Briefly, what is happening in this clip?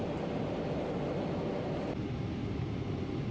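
Airliner cabin noise inside a Boeing 777 with Pratt & Whitney engines: a steady, loud rush of engine and airflow noise with a faint steady hum.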